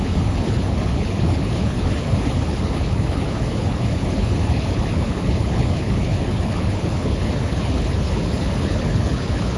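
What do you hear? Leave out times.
Whitewater rushing over and between boulders in a river cascade, a loud, steady rush of water that doesn't change.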